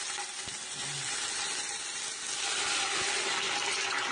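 Seared beef roast sizzling in the hot stainless Instant Pot liner on sauté. About two and a half seconds in, the hiss grows louder as chicken broth goes into the hot pot to deglaze it.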